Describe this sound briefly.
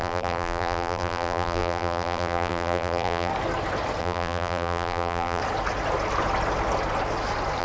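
Steady rush and bubbling of water in an aerated glass bait tank, with a low steady hum underneath.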